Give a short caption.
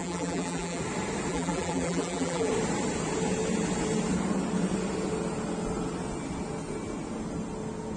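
Coaches of the 22615 Tirupati–Coimbatore Intercity Superfast Express running past at speed: a steady rumble and rattle of wheels on the track.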